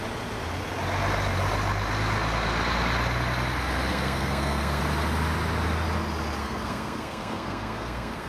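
Heavy lorry's diesel engine and tyres passing by on the road. The engine hum swells about half a second in and stays loud for several seconds, then fades as it moves away.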